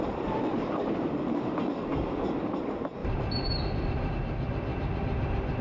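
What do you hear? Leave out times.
Diesel train running through a station, its wheels clicking over the rail joints in a quick steady rhythm.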